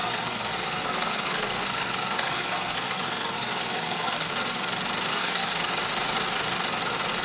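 Factory machinery running steadily, a dense, even mechanical noise with a faint hum running through it.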